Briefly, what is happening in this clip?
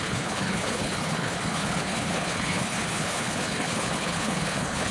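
Bombardier Traxx class 185 electric locomotive with its cooling blowers running: a steady, even whir over a low hum.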